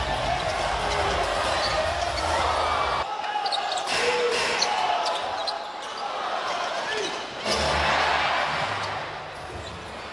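Arena sound of a professional basketball game: crowd din and a ball being dribbled on the hardwood court. The low rumble of the crowd drops away abruptly about three seconds in and comes back louder near the end.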